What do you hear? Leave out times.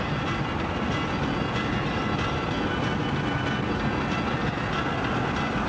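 Steady road noise inside a car's cabin at highway speed: tyre rumble and engine drone.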